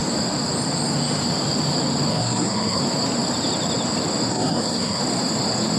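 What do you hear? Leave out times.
Steady high-pitched insect chorus, holding two constant pitches without a break.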